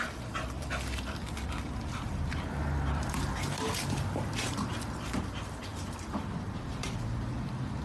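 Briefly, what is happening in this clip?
A dog panting in a quick rhythm, with scattered sharp clicks and taps.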